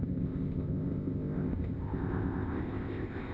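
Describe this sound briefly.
Yamaha Ténéré adventure motorcycle engine running while riding over gravel, its note shifting a little with the throttle, heard from a helmet-mounted camera with wind rushing over the microphone in swells.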